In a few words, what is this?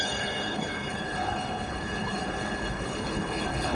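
bell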